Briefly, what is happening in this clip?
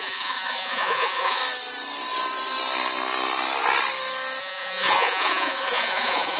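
Rave 90 nitro RC helicopter flying aerobatics: its glow engine and rotor whine rise and fall in pitch over and over as it swoops through manoeuvres.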